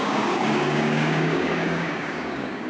Via del Commercio, 36
Entrance of Ital Gas